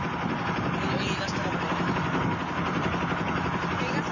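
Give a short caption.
A motor boat's engine running steadily under way, a constant drone with a low steady tone, with a few brief clicks scattered through.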